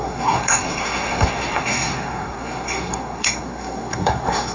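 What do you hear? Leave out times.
A spoon stirring and mashing ice cream and milk in a ceramic mug, with a faint scraping and about eight sharp clinks at irregular intervals as it knocks against the mug's sides.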